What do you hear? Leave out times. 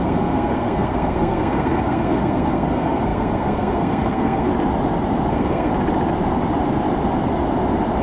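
Water pouring over a low river weir into foam below.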